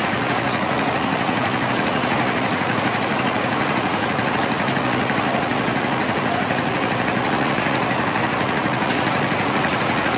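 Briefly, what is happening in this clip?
An engine idling steadily, a low even drone with a fast pulse that does not change.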